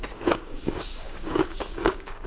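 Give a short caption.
A person biting and chewing a dry, crumbly green food close to a clip-on microphone.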